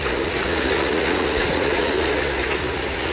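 Steady wind on the microphone over sea water washing among rocks.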